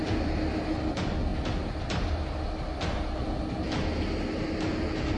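Construction-site machinery noise: a steady low rumble with a faint hum, and scattered sharp knocks every second or so.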